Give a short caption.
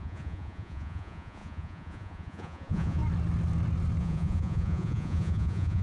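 A motor vehicle engine running steadily.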